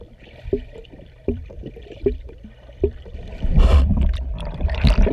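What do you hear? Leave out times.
Muffled underwater sound of a swimming pool picked up by an underwater camera.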